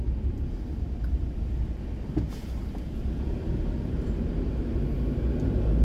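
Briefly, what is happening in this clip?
Steady low engine and road rumble heard from inside a vehicle's cab as it drives at town speed.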